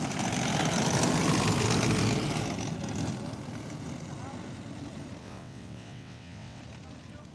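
Kettenkrad half-track motorcycle driving past on a dirt track, its engine and tracks growing louder to a peak about one to two seconds in, then fading as it moves away.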